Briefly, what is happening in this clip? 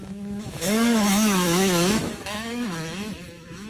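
Kawasaki KX85 two-stroke dirt bike engine revving hard, its pitch rising and falling repeatedly with the throttle.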